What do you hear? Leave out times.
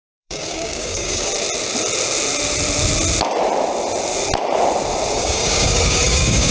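Zip line trolley running along the cable with rushing wind, growing louder as the ride picks up speed, cut by handgun shots fired at steel targets.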